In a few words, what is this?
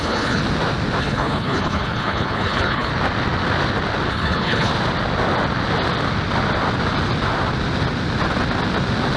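wind noise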